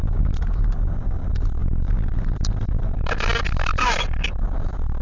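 Loud, distorted low rumble of a car in motion. A brief voice is heard about three seconds in.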